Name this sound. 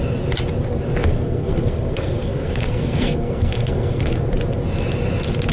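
card pack wrapper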